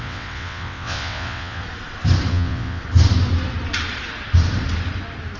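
Ice hockey pucks and sticks knocking against the rink boards and glass: about five sharp knocks that echo in the hall. The three heaviest land as deep thuds, the loudest a little past the middle.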